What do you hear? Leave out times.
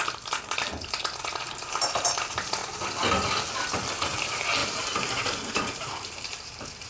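Butter and red pepper flakes sizzling in a small brass pan, a metal spoon stirring and clicking against the pan.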